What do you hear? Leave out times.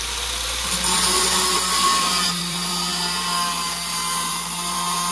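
Angle grinder running and cutting into an aluminum fender panel, widening a relief cut, with a steady motor whine under a loud gritty hiss.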